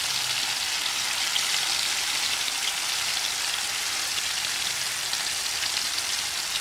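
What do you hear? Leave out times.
Tofu pieces frying in hot oil.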